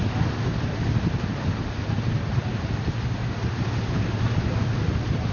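Tour boat's motor running steadily under a constant rush of wind and water noise while under way.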